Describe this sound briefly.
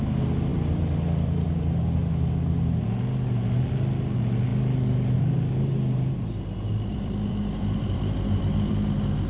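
Mega truck's engine running hard under load as it churns through deep mud.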